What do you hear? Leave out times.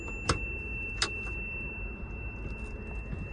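Ride noise inside an Amtrak Superliner sleeping car under way: a steady low rumble.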